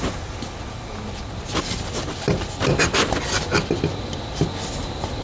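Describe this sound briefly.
A parking brake handle and its stitched boot being handled on a metal workbench: scattered light clicks and knocks.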